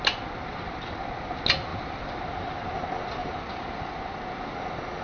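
Steady hum and hiss of the running radio station equipment, with two short clicks, one just after the start and one a little under one and a half seconds in, as buttons on the Yaesu FT-897D transceiver are pressed to change its RF power setting.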